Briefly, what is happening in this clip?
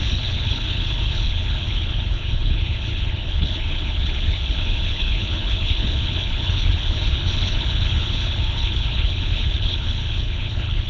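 Steady, loud wind rushing over the microphone of a camera on a moving motorbike at road speed, with the bike's engine and tyre noise running underneath.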